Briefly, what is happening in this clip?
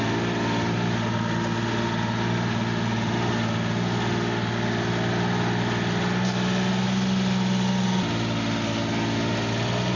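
Side-by-side utility vehicle (UTV) engine running steadily while it drives across a muddy field, its engine note shifting slightly a couple of times as speed changes.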